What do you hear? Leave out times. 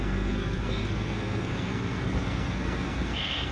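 Diesel locomotive engine running under power, heard from inside the cab, with the rumble of the train rolling on the rails.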